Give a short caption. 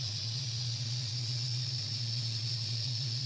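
Aquarium air pump running steadily: a constant low hum with a steady hiss of air above it.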